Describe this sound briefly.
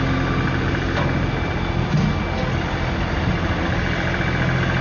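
LS XR3135 compact tractor's three-cylinder diesel engine running steadily as the tractor drives forward with its front loader.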